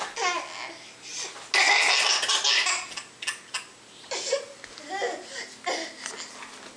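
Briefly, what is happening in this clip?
A toddler belly laughing in four separate bouts.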